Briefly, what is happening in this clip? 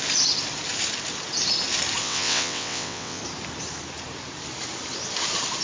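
Rustling of leaves and branches in tree canopy, in several surges.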